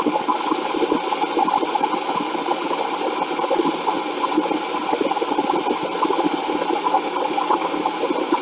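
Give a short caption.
Electric kettle heating water from cold with its lid off: a steady, dense hiss and crackle as steam bubbles form on the hot heating element, well before the water reaches the boil.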